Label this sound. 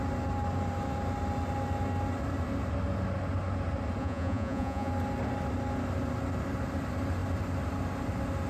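excavator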